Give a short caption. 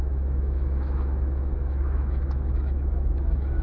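Car running, heard from inside the cabin: a low engine and road rumble.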